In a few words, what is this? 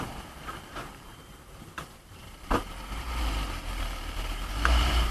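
truck engine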